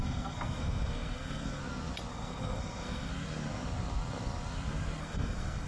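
An engine running steadily, with a few sharp clicks of wrenches on a hydraulic hose union fitting.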